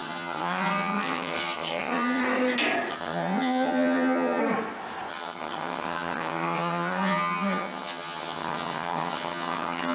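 Cattle mooing repeatedly, with about half a dozen long calls that rise at the start and then hold, some overlapping. The calves and their mothers are penned apart. A sharp knock comes right at the start.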